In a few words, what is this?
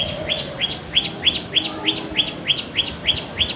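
bird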